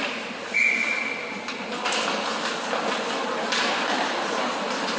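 Referee's whistle blown once, a single steady high note lasting about a second, over the hum of an ice rink. It is followed by two sharp knocks, about two and four seconds in.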